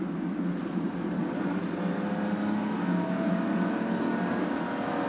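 Car engine and road noise inside the cabin of a car being driven on a highway; a steady engine hum comes up about one and a half seconds in.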